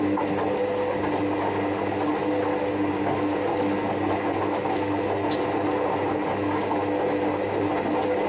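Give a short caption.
Hoover WDYNS654D washer dryer turning its drum during the first rinse of a cotton cycle: a steady motor hum with the rustle of tumbling wet laundry.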